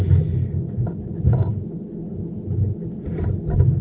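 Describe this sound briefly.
Close-up handling noise as hands work a wire and rod through a PVC pipe cap on an antenna loading coil: uneven low rumbling and knocking.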